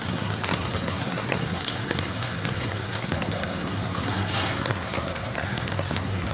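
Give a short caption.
Heavy rain falling steadily, with scattered sharper drop hits and a faint low steady hum underneath.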